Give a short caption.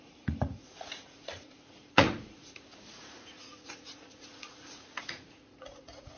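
Light scattered clicks and scrapes of metal on aluminium.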